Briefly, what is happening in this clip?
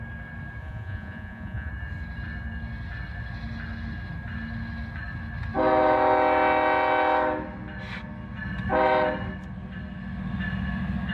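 Approaching diesel locomotive's multi-chime air horn sounding the grade-crossing signal.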